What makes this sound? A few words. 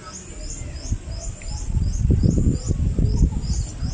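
rooster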